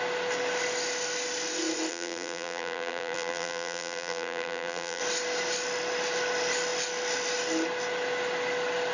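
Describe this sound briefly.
A wood lathe runs with a steady hum while a turning tool cuts a bead into a spinning piece of dry old mahogany, scraping in several passes.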